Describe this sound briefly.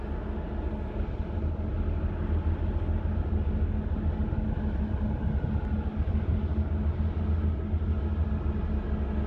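NS VIRM double-deck electric train rolling past, its wheels clicking sharply over rail joints and points, with a few brief wheel squeals.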